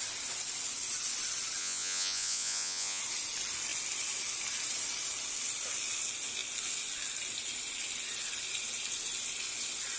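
A whole marinated chicken frying in melted butter in a nonstick pan: a steady sizzle.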